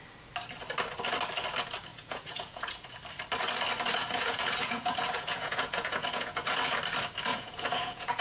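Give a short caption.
A spoon stirring powdered drink mix with water in a clear plastic cup, making a fast run of light clicks against the cup wall.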